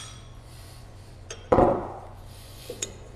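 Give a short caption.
Metal spoon clinking and scraping in a small bowl as diced avocado is stirred into scallop ceviche.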